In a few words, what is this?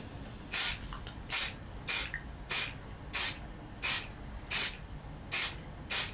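spray can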